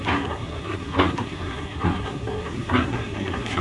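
Escalator running with a low steady rumble, with a soft thump about once a second as someone walks on its steps.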